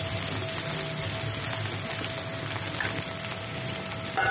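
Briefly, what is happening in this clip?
Egg omelette sizzling as it fries on a flat griddle, with a metal spatula clicking and scraping against the griddle a few times.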